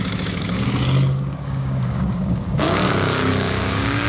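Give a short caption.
A drift car's engine revs hard in rising and falling pulls while its rear tyres squeal and screech as it slides sideways.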